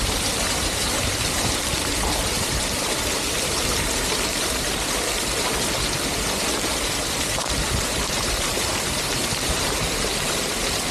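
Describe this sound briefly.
Garden fountain's water jet splashing into its pool, a steady rushing hiss.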